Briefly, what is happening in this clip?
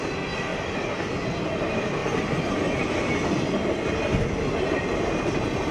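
Triple Crown RoadRailer trailers rolling past on their rail bogies: a steady, loud rumble of steel wheels on wet rails that holds unchanged throughout.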